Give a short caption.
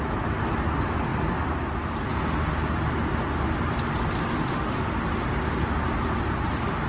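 Steady rushing cabin noise of an Airbus A320 airliner in cruise flight, engine and airflow noise, with a low steady hum underneath.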